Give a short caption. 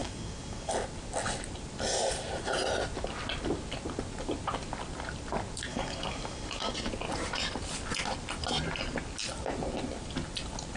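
Eating sounds from a person eating rice cake soup: chewing and slurping with wet mouth noises, and now and then sharp clicks of a metal spoon and chopsticks against a glass bowl.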